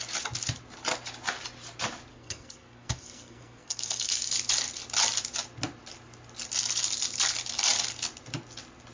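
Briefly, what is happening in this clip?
Foil trading-card pack wrappers and cards being handled, crinkling and rustling in irregular bursts with scattered clicks.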